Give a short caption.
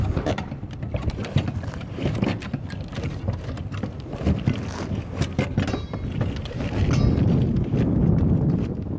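Roofing shovels scraping and prying old shingles off a roof, with irregular scrapes, knocks and clatter over a steady low rumble.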